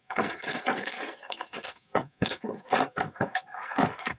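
Fingers picking at and peeling a foil seal off a plastic blister-tray compartment, with irregular small clicks and crackles of the foil and the plastic tray.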